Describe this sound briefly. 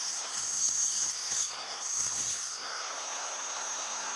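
Handheld electric marble cutter running at speed and cutting a curved S shape in marble.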